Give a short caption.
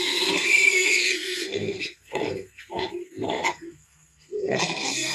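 Several young Duroc and Large White pigs grunting.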